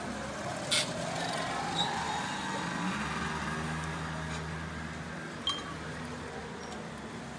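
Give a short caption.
Motor traffic close by.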